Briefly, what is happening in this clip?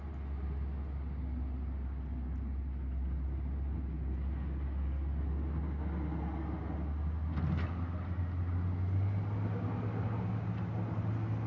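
John Deere 770G motor grader's diesel engine running under load while plowing snow.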